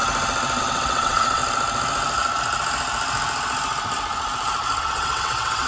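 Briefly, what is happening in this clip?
H0-scale BS300 rail-road bus model's sound decoder playing a recording of the Deutz diesel engine, running steadily through the model's small speaker.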